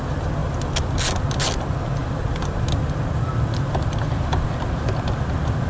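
A screwdriver turning the throttle position sensor's mounting screws on the throttle body: scattered sharp clicks, two louder ones a little over a second in, over a steady low rumble.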